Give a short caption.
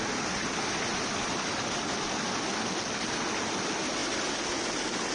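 Small rocky stream cascading over boulders: a steady rush of falling and running water.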